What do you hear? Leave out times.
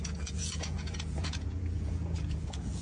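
Small hard objects clinking, jangling and scraping as they are handled, in short irregular bursts.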